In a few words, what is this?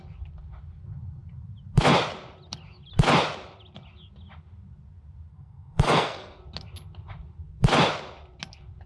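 pistol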